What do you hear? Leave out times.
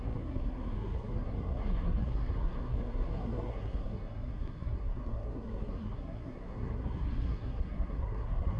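Wind buffeting a GoPro's microphone as it moves along on a cycling rider: a steady, gusting low rumble that rises and falls.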